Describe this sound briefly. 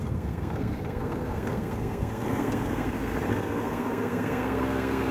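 40 hp Johnson outboard motor running with the boat under way.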